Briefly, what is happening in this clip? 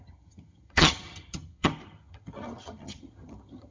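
Carbon-fibre hood of a Honda Civic being lowered and shut: a series of knocks and thuds.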